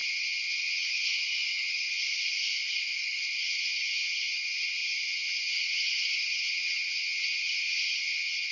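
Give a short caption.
Night chorus of crickets and katydids.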